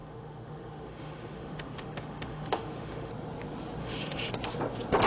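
Paper chart sheets being handled and laid flat: light taps and rustles, with a louder rustle about four and a half seconds in, over a steady low hum.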